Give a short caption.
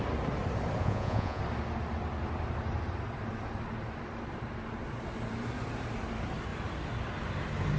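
Road traffic passing close by one after another, cars and SUVs with tyre noise and engines, some rising in pitch as they pull away.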